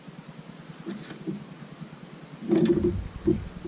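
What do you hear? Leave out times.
Hand tools and wiring being handled: scattered clicks and knocks of pliers, wires and plastic connectors, some with a dull thump.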